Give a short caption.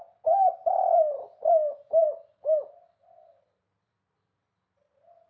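Spotted dove cooing.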